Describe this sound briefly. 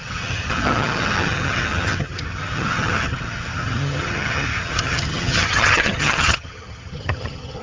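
Yamaha SuperJet stand-up jet ski's engine revving up and down as it runs over chop, with water spray hissing around the hull.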